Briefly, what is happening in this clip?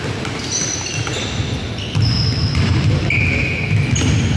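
Sneakers squeaking on a hardwood basketball court, several short high squeaks, with a basketball bouncing a few times.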